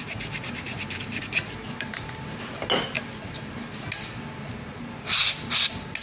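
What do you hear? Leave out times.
Fine 600-grit sandpaper rubbed in quick back-and-forth strokes between the breaker-point contacts of a Suffolk Super Colt engine's flywheel magneto, cleaning sticky points to get a spark.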